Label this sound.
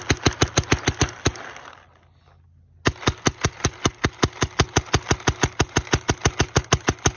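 paintball marker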